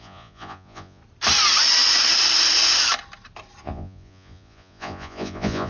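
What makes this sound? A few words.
cordless drill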